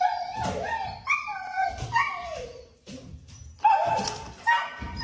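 Dog whining and yelping in a run of rising and falling cries, wanting to be let out the front door for its walk, with a sudden loud bark about three and a half seconds in.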